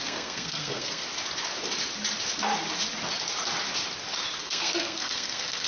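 Steak pan-frying, a steady sizzle with dense fine crackling of hot fat, and a few faint murmurs from the room.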